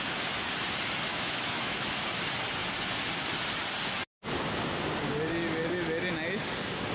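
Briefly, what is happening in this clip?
Large waterfall cascading down rock ledges in several streams: a steady, even rush of water.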